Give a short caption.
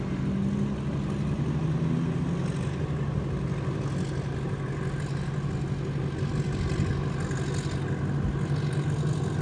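Alsthom diesel-electric locomotive running under load as it pulls a freight train out of the station: a steady low engine hum growing gradually louder as it draws nearer.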